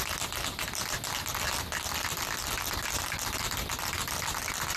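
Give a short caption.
Aerosol can of primer being shaken, the mixing ball rattling inside it in quick, dense clicks.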